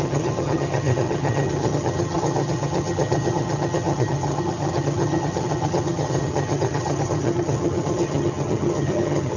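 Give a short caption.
T-MAX GSL-series plastic granulator running steadily, its electric-motor-driven cutting rotor grinding polypropylene sack twine into granules with a constant hum and a gritty cutting noise.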